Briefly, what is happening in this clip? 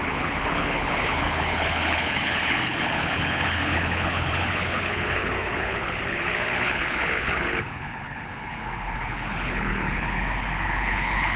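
Heavy trucks and traffic passing close by, engines running and tyres on the road.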